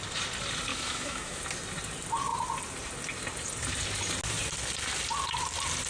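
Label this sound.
deep frying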